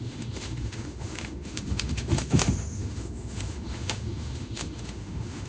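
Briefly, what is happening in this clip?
Fibrous roots of a bare-root cherry tree being raked out by hand: continuous scratching and rustling of roots and loose soil.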